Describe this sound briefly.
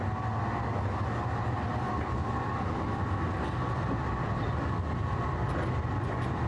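SGP Type E1 tram running, heard from inside the passenger saloon: a steady low hum with fainter higher tones over the rolling of the wheels on the rails.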